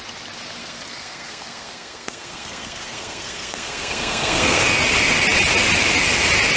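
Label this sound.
high-speed train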